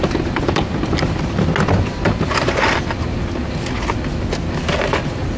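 Scattered sharp clicks and knocks of fishing tackle being handled in a bass boat's open storage compartment, with a few short rustling noises between them.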